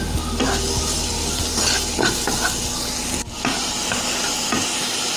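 Diced pineapple sizzling steadily in hot ghee in a non-stick pan, with scattered short scrapes and taps of a spatula stirring the pieces. The frying sound briefly drops out a little past halfway.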